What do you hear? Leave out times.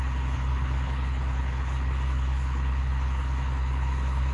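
Cummins ISM turbo-diesel engine of a crane truck running steadily at a low, even speed, with a steady whine over the drone.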